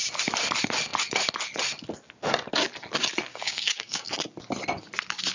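Hand pump inflating a red 160 latex twisting balloon in quick rushing strokes, then, after a short pause, the latex squeaking and rubbing as the balloon is knotted and handled.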